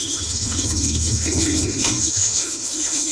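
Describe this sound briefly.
Chicken pieces and gravy sizzling in a frying pan.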